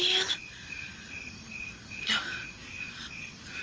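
Insects chirping in a steady, high, pulsing trill, with a brief loud noisy sound in the first half second.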